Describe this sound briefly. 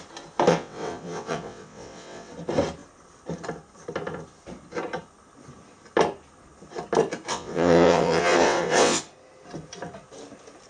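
Handling clatter of locking pliers and a copper backing bar being clamped against an aluminium oil sump: sharp metal clicks and knocks.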